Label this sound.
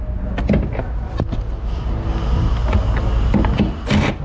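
cordless ratchet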